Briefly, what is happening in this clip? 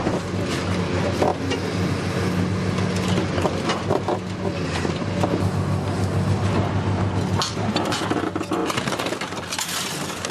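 Excavator-mounted car dismantling machine at work: its diesel engine runs with a steady hum while the hydraulic shear crushes and tears a car body, with metal crunching, scraping and clinking and sharp cracks throughout.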